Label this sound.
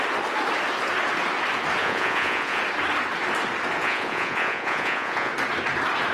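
applause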